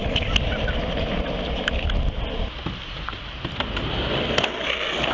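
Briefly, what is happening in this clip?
Skateboard wheels rolling over concrete and ramps in a steady rumble, with a number of sharp clacks as the board hits the ground and ramp surfaces.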